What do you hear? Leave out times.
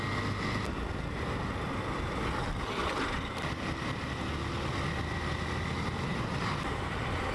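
Motorcycle engine running while riding, with wind and road noise; the low engine note shifts a few times as the throttle changes.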